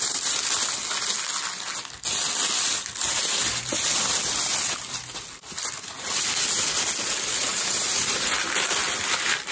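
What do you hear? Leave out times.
Thin tissue wrapping paper crinkling and rustling as it is pulled off a jewellery tray and crumpled in the hand, in several bouts with short pauses between.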